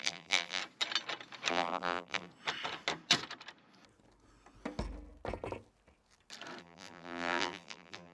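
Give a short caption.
Metal hardware clicking and clinking as M8 bolts, washers and lock nuts are handled and set into a roof-rack mounting rail.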